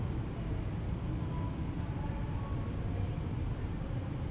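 Steady low rumble of a large indoor pool hall's air-handling system.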